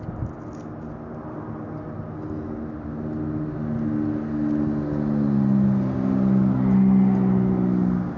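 An electric train's traction motors pulling away. The motor tone climbs in steps and grows louder, then cuts off shortly before the end.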